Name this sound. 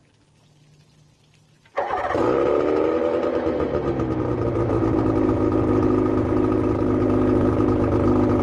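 outboard motor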